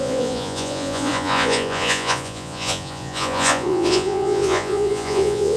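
Spatula stirring pieces of cooked mud crab in a nonstick pan, with irregular clicks and knocks as it scrapes the pan and turns the crab shells.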